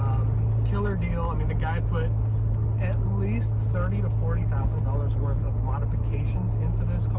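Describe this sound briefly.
Steady low drone of a C6 Corvette's V8 at a constant cruise, with road rumble inside the open-roof cabin, holding one pitch throughout.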